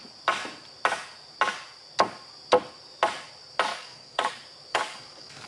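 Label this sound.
knocking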